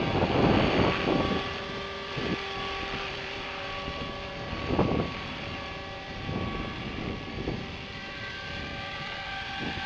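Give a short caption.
HK500GT electric RC helicopter with an MD500D scale body spooling up.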